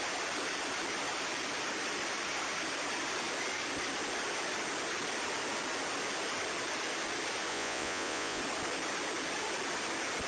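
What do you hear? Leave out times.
Helicopter flying low overhead: a loud, steady rotor and engine noise with no letup.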